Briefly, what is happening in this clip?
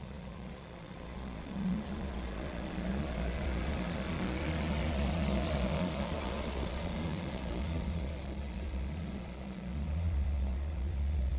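Steady low rumble of a JR West KiHa 120 diesel railcar's engine and wheels, heard on board.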